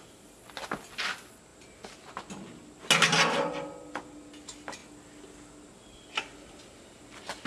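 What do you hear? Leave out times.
Steel parts of a charcoal smoker clanking and scraping as its tubular leg frame and wire-mesh shelf are handled and fitted together: a run of separate metal knocks.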